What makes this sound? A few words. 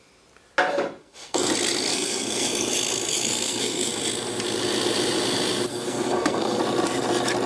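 drill press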